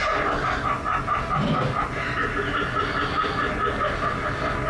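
High-pitched, rapid snickering laughter in quick even beats, about five a second, fading out after about three and a half seconds.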